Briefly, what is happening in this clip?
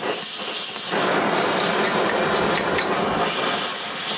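Oxy-fuel gas torch flame hissing steadily as it heats a steel motorcycle flywheel rotor.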